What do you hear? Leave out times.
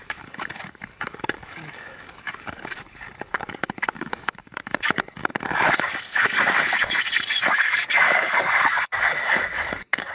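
Nordic touring skate blades gliding and scraping over clear, thin lake ice, with a steady crackle from the blades.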